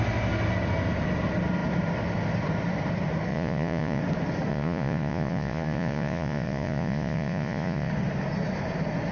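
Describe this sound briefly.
A Freightliner diesel locomotive passing close by.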